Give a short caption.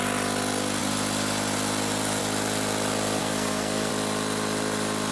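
1973 Lawn-Boy mower's D-600 two-stroke engine, already warm from earlier running: a few faint clicks.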